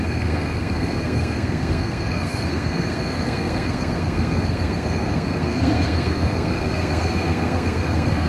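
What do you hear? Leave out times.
Steady low rumble with two faint, steady high-pitched tones over it, unchanging throughout.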